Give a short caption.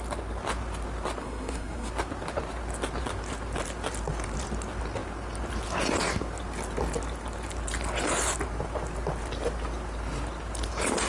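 Close-miked sounds of a person eating mutton curry: chewing and wet mouth sounds.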